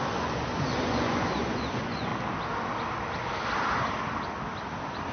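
Steady traffic noise, with a run of short, high falling chirps from small birds through the middle.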